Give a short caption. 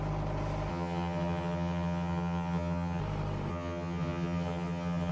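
Rebuilt Perkins M50 marine diesel running on a test stand during its first test run.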